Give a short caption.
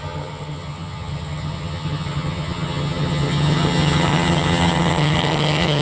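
A KAI diesel-electric locomotive hauling a stainless-steel passenger express passes at speed.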